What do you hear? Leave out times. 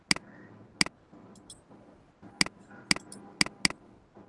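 Computer mouse clicking: sharp, irregular clicks, some in quick runs of two or three.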